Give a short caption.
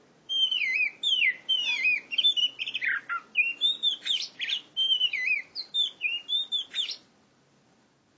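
Oriental magpie-robin (kacer) singing in three long bouts of rapid, varied whistled phrases, with short pauses of scattered quieter notes between them.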